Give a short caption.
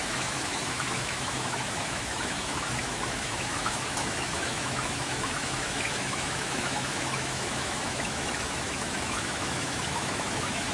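Steady, even hiss of falling water, with no separate drips or splashes standing out.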